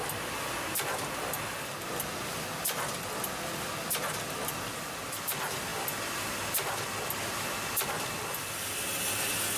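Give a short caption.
Automatic roll-to-roll screen-printing press running.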